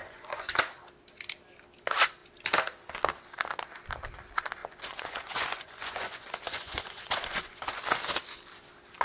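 Plastic shrink-wrap being picked at, torn and crinkled off a sealed box of trading cards: scattered sharp crackles, then a denser run of crinkling and tearing from about halfway through.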